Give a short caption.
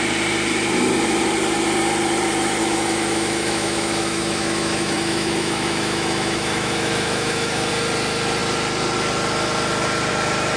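Pressure washer running steadily, its water spray hissing under a rotary surface-cleaner attachment as it is pushed across a camper's fibreglass roof.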